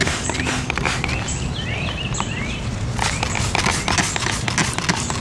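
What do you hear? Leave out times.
Hand-pump trigger spray bottle being worked over and over, spraying coil cleaner onto the fins of an HVAC evaporator coil.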